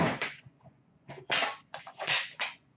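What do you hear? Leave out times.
Handling noise from a metal trading-card tin being unwrapped and opened: irregular clusters of sharp crackles and rustles, some very loud, with pauses between them.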